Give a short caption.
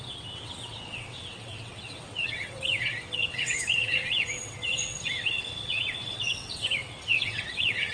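Small birds chirping busily in quick, short notes with occasional thin whistles, over a faint steady background.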